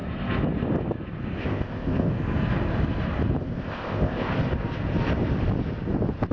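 Airbus A350-900's Rolls-Royce Trent XWB turbofans at climb thrust just after takeoff, passing low overhead: loud, steady rumbling jet noise.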